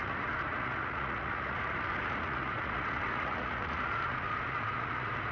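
Steady road and tyre noise of a car cruising at highway speed, heard from inside the cabin, with a faint high steady whine over it. A low hum grows stronger about three and a half seconds in.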